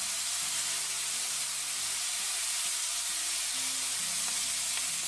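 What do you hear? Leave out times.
Julienned burdock root sizzling as it is stir-fried in a hot pan.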